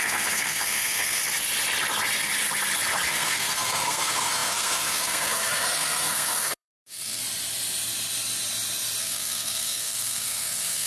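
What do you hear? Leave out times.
CNC plasma cutter torch cutting sheet metal: a loud, steady hiss of the plasma arc and air jet.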